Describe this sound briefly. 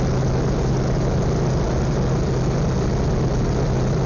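Yak-52's nine-cylinder M-14P radial engine and propeller droning steadily and loudly in flight, heard from inside the cockpit, with a strong low hum and no change in pitch.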